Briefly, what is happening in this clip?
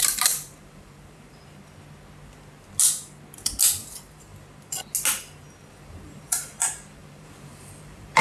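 Irregular sharp clicks and snaps of hard plastic, some coming in quick clusters: support material being broken away from a freshly printed ABS part.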